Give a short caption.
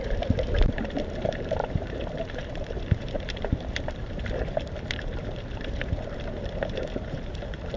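Underwater ambience recorded through a submerged camera over a coral reef: a steady, muffled water sound peppered with scattered crackling clicks.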